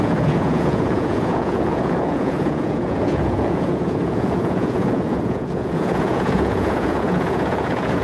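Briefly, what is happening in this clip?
Mi-17 helicopter flying low overhead and hovering: the beat of its five-blade main rotor and its twin turboshaft engines, loud and steady.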